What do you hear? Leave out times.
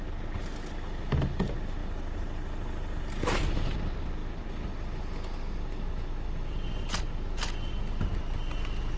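Car engine running with low road rumble as the car moves slowly, heard from inside with the window open. A few sharp clicks cut through it.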